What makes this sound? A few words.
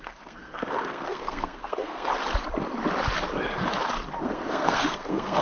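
wading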